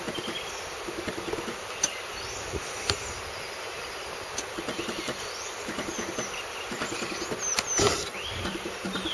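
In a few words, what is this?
outdoor ambience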